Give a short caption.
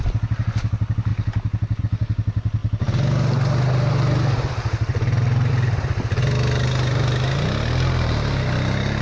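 Honda Rancher 420 ATV's single-cylinder engine running under load in deep mud, revving up and down repeatedly.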